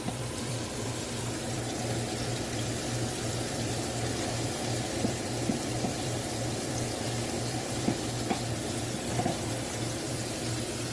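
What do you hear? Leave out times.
Battered shrimp deep-frying in a pot of oil.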